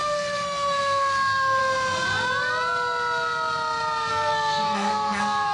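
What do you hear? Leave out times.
Antique fire engine's siren wailing.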